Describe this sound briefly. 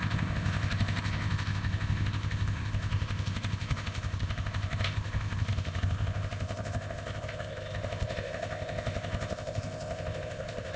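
Kubota RT140 single-cylinder diesel on a two-wheel walking tractor running steadily under load, pulling a plough through dry soil, with a rapid even chugging beat.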